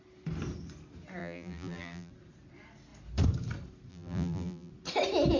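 Dull thumps of a Wubble Bubble inflatable ball being batted and bounced, the loudest about three seconds in; a girl laughs near the end.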